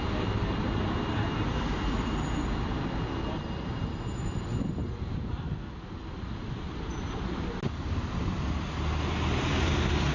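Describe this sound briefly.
Road traffic on a city street: buses and cars passing, a continuous engine and tyre rumble.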